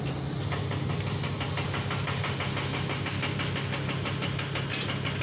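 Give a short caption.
Diesel engines of large hydraulic excavators working in a pit, running steadily as a deep drone with a fast, even diesel clatter.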